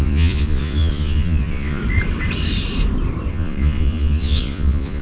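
Birds calling over a steady low rumble of outdoor background noise, including two clear high whistles that slide downward, about two and three and a half seconds in.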